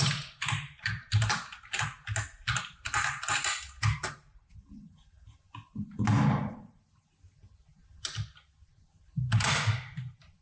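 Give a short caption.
Typing on a computer keyboard: irregular bursts of quick keystrokes broken by short pauses.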